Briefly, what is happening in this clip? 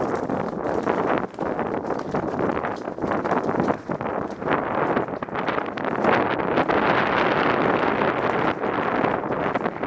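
Wind buffeting a head-mounted camera microphone, with the hoofbeats of the ridden horse carrying it running underneath.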